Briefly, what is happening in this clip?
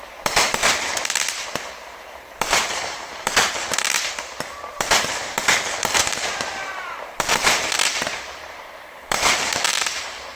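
Fireworks display.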